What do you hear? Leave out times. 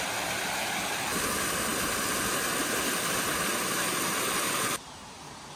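Muddy floodwater from a creek over its banks rushing fast across a pasture.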